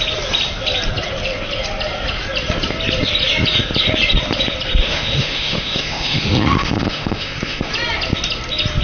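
Birds chirping continuously in the background, with a short rustling, clattering burst about six and a half seconds in as sticks are handled at a wood-fired clay stove.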